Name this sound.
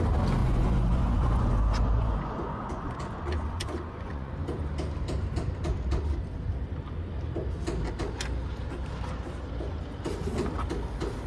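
socket ratchet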